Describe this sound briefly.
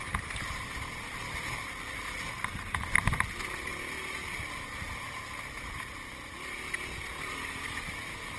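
Yamaha enduro motorcycle's engine running and revving as it rides over a rough trail.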